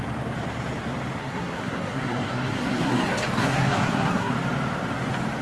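Steady background road-traffic noise, swelling between about two and a half and four seconds in as a vehicle goes by.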